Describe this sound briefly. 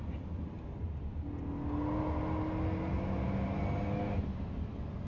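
Renault Mégane RS 265's 2.0-litre turbocharged four-cylinder engine heard inside the cabin under hard acceleration. Its pitch climbs with the revs and drops abruptly at each upshift, several times over.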